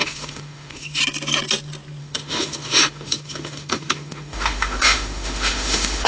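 Small metallic clicks, taps and scrapes as a soldering iron works the soldered tabs of a rusty steel RF shield and the shield is pried off a memory expansion board.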